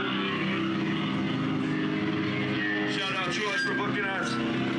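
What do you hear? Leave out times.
Live rock band's amplified electric guitars and bass holding a steady, droning chord at full volume.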